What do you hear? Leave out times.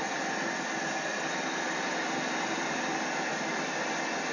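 PMR double-acting V-twin oscillating model steam engine, steamed by a Saito BT1L boiler, running fast: a loud, steady buzzing whir mixed with hiss.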